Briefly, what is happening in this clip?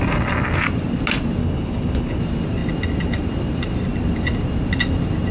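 Sparse light metallic clicks and ticks of an Allen key turning a screw into a Kamerar SD-1 camera slider.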